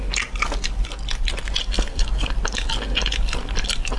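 Close-miked chewing of tough, chewy spicy beef skin and tendon strips: a quick run of wet clicks and crunches from the mouth, several a second.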